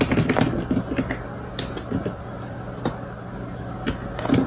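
A few scattered keystrokes on a computer keyboard, short clicks with pauses between them, over a steady low electrical hum.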